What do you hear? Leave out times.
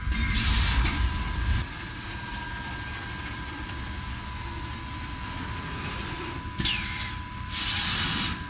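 Vertical CNC machining cell working perforated brake discs: a steady machine whine at several fixed pitches.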